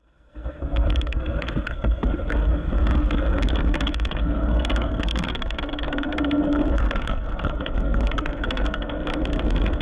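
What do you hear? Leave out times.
Mountain bike riding down a trail, heard from a GoPro mounted on the bike or rider. Wind buffets the microphone with a heavy rumble, and tyres, chain and frame rattle and click over rough ground.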